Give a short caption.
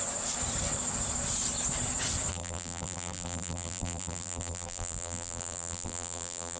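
Crickets calling in a steady, high-pitched chorus, with a faint scratchy stroke now and then.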